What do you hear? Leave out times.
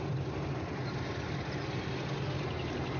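Combine harvester's diesel engine and harvesting machinery running steadily, heard from the operator's seat as it drives through standing wheat.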